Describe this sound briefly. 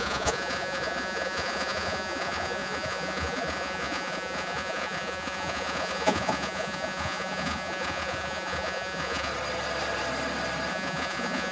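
Machine-shop machinery running with a steady hum, with a few sharp metal clanks.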